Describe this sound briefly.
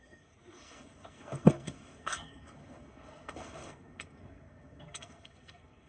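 Hand hammer blows on a hot-cut tool cutting through a glowing damascus billet on an anvil.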